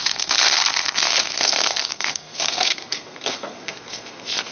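Trading-card pack wrapper being torn open and crumpled, a dense crinkling for about two seconds, then a few lighter rustles and clicks of handling.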